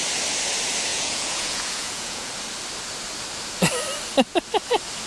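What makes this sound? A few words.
waterfall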